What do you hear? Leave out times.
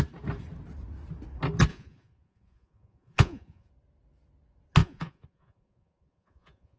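Sharp metal strikes, about ten spread through, as a tyre bar and hammer work the bead of a truck tyre on its steel wheel rim.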